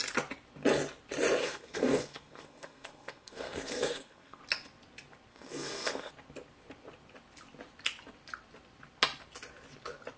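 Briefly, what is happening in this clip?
Close-up eating sounds: a person chewing octopus dishes.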